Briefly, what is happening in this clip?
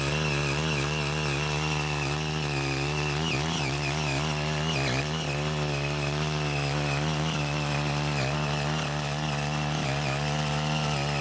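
The 5 HP engine of a CY80 walk-behind mini rotary tiller runs steadily under load while its six rotary blades till the soil.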